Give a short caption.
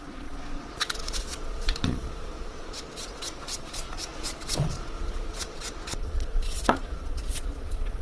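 Large knife slicing a raw onion held in the hand.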